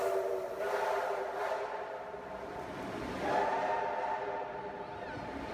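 Steam locomotive's multi-note whistle sounding two long blasts, the first at the start and the second about three and a half seconds in, over the rumble of passenger carriages rolling past.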